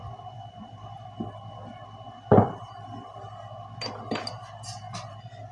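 A metal roller set down on a wooden workbench with one loud knock about two seconds in. A few light clicks and crinkles follow as a sheet of embossed aluminium foil tape is lifted off a mesh, over a steady low hum.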